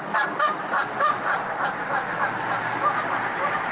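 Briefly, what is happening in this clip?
Canada goose honking.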